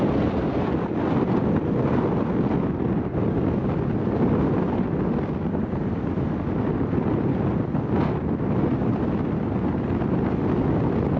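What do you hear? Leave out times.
Strong monsoon storm wind buffeting the microphone of a camera mounted on the outside of a car: a steady, loud low rumble of wind noise.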